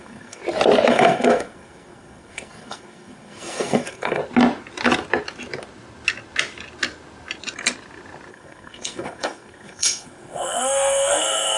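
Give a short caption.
Scattered clicks and light knocks of wiring, connectors and a battery being handled and fitted into a plastic ammo box.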